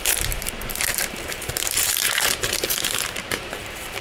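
Foil wrapper of a Weiss Schwarz booster pack crinkling as it is torn open and pulled off the cards: an irregular run of crackles, loudest a little past the middle.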